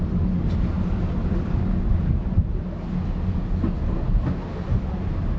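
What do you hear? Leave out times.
Wind rumbling on the microphone over sea waves washing around a pier, a loud, steady low rumble.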